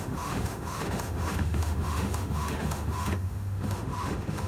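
Epson ink-tank inkjet printer printing a nozzle check pattern after a head cleaning: the print-head carriage shuttles with rapid clicking over a steady motor hum. The clicking pauses briefly about three and a half seconds in.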